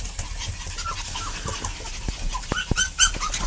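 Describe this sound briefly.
Chihuahua puppies whimpering in many short, high calls that bend up and down in pitch, with scattered clicks and knocks.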